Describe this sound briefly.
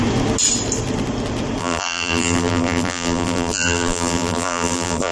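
Spoons and forks scraping and clinking against plates and bowls during a meal.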